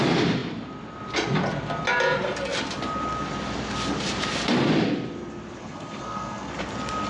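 The steel tailgate of a Chevy C-10 pickup slammed shut about four and a half seconds in, the loudest sound, after earlier knocks and rattling as it is handled. A reversing beeper sounds faintly and repeatedly in the background.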